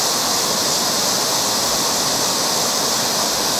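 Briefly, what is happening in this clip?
Steady rushing of river water pouring over a rocky riffle.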